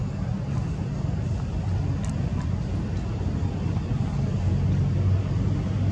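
Steady low rumble of outdoor background noise, with a brief faint click about two seconds in.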